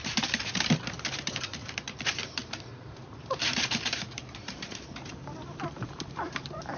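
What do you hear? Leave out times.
Chihuahuas scrambling about in a wire pen, making three flurries of rapid clicking and rattling with quieter gaps between.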